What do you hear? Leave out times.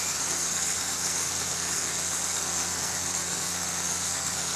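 Steady motor hum with a constant hiss, unchanging throughout.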